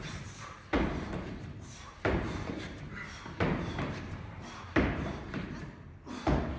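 Feet landing on a wooden plyo box during repeated jumping pull-ups: five heavy thuds, about one every second and a half, each fading quickly.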